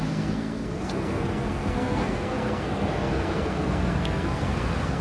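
A motor vehicle's engine idling, a steady low hum, over general street traffic noise.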